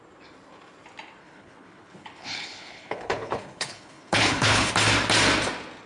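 A small hammer knocking a brass nut into a 3D-printed plastic block to seat it. A few light taps lead into a run of loud knocks about halfway through, and a couple more follow shortly after.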